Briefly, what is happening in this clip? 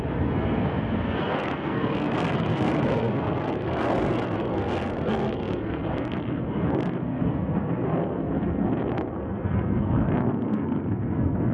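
F-35B Lightning II's jet engine running at takeoff power, a loud steady roar as it rolls down the runway and climbs away.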